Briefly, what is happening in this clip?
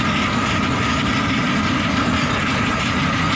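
Ride-on scale live steam locomotive hauling passenger cars along the track, giving a steady running rumble of wheels on rail.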